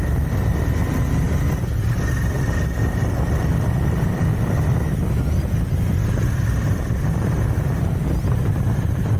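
Royal Enfield Continental GT 650's 648 cc parallel-twin engine running steadily as the motorcycle is ridden at road speed, mixed with heavy wind noise on the camera microphone.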